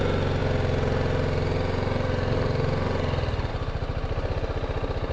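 BMW G310GS's 313 cc single-cylinder engine running steadily, then about halfway through dropping to an even, pulsing idle.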